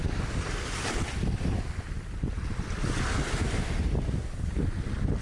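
Small waves washing up over sand and shells at the water's edge, the foam hissing as each one spreads, swelling about a second in and again around three seconds. Heavy wind buffeting on the microphone makes a loud low rumble throughout.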